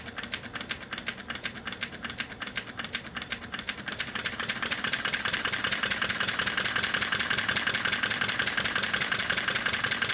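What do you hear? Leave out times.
Stuart Twin launch model steam engine, a reversible twin-cylinder, running on compressed air.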